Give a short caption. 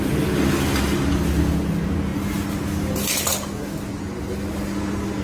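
Bowls and dishes being handled on a tabletop, with light clinks and scrapes over a steady low hum.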